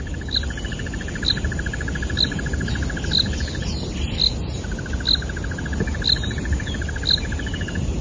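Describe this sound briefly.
Wild bush ambience.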